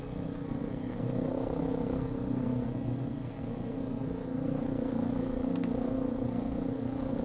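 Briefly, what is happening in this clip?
Trail motorcycle engine running at a steady pace.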